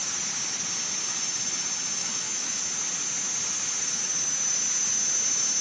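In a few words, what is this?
stream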